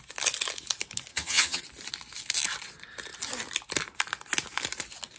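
Foil wrapper of an Upper Deck Trilogy hockey card pack crinkling and tearing as it is ripped open by hand, a dense run of sharp crackles, loudest in the first half.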